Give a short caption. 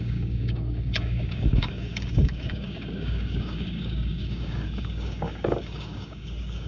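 Scattered clicks and knocks of gear being handled in a bass boat, over a steady low hum.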